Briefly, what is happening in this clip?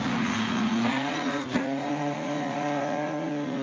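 Rally car engines running at high revs on a gravel stage.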